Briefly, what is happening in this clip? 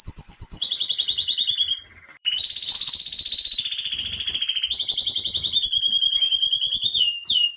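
Domestic canaries singing: long, fast songs of rapid repeated-note trills and rolls, with a few short breaks between phrases.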